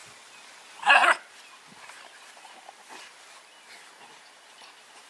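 A dog barks once, a single short bark about a second in, over faint outdoor background noise.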